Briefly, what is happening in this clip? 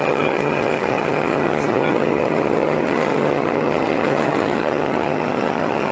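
R32 subway car running at speed through a tunnel: a steady loud roar of wheels on rail with scattered clicks from rail joints.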